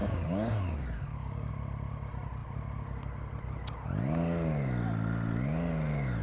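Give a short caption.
Motorcycle engine under the rider, revving up and dropping back as it accelerates and eases off through the gears.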